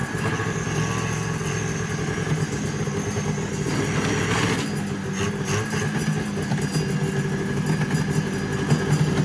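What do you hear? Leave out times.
1976 Yamaha GS340 snowmobile's two-stroke engine running at trail speed while riding, its note wavering slightly.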